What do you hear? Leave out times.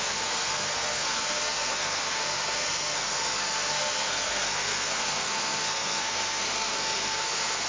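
CNC sanding machine running and sanding a poplar snowboard core: a steady loud noise with a constant whine.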